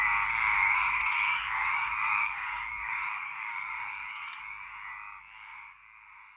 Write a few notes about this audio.
A recording made on the way home from the local bar. SonyWM D6 C cassette recorder and Sony ECMS 907